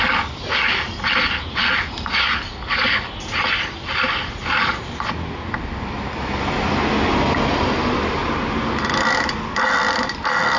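DNP 8-speed bicycle freewheel turned and spun by hand on a hub motor, its pawls ratcheting in short bursts about twice a second, then a smooth spinning hiss, then louder runs of ratcheting clicks near the end. It spins freely, a sign that it is seated and working properly.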